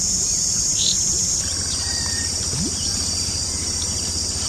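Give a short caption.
Dense, steady, high-pitched chorus of insects.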